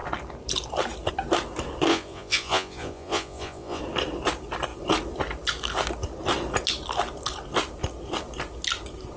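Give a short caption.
Close-miked eating sounds: a person biting and chewing crunchy food.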